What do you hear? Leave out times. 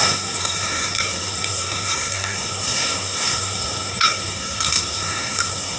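Occasional light clicks and taps of a steel knife against a ceramic plate as orange segments are slit open and the seeds picked out, over a faint steady low hum.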